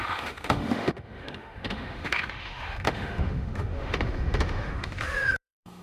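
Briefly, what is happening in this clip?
Skateboard rolling on hard ground, with a string of sharp clacks and thuds from tail pops and landings.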